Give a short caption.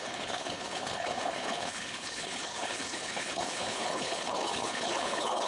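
Krups XP1020 steam espresso maker brewing: coffee sputtering and dripping from the brew head into the glass carafe with a steady hiss, a sign the boiler is still pushing the last of the water through.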